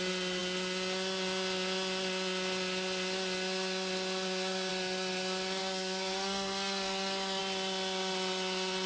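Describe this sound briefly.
Stihl 661 two-stroke chainsaw, fitted with a 36-inch bar and ripping chain in a Granberg Alaskan chainsaw mill, running under load as it rips lengthwise through a log. The engine note is steady.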